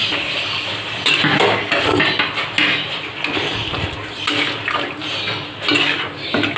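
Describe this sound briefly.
A metal spatula stirring a wet potato and soya-chunk curry in a metal kadai, scraping and clinking against the pan in irregular bursts over a steady hiss.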